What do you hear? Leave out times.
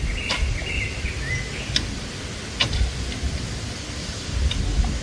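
A straight-bladed hoe chopping and scraping dry, hard soil: a handful of faint, irregular ticks as the blade strikes.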